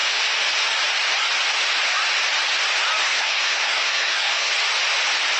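Heavy rain pouring down onto a transparent terrace roof and the street: a loud, steady hiss.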